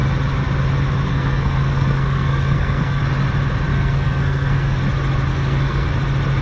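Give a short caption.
Helicopter engine and rotors droning steadily, heard inside the cabin in flight: a loud, constant low hum with no rise or fall in pitch.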